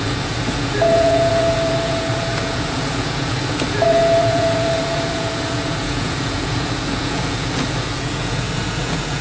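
A car's two-tone warning chime sounds twice, about three seconds apart, each ding fading away. Under it runs the low, steady hum of the BMW 550i's 4.4-litre twin-turbo V8 idling.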